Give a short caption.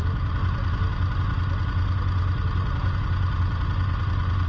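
BMW F850GS parallel-twin engine running steadily.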